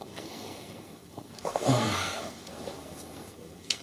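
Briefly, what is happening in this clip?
Soft rustling and handling noise while wiring is pulled through a braided sleeve.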